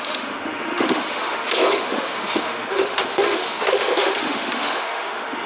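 A Staffordshire bull terrier puppy gives one short, high-pitched whine that rises at the start, followed by scattered light knocks and rustles as wet puppies scuffle and play over a plastic object.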